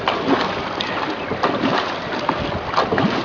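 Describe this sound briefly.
Wooden shikara being paddled across calm lake water: irregular paddle splashes and drips over a steady wash of moving water.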